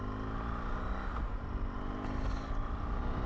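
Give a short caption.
BMW R1200GS boxer-twin engine pulling away and accelerating.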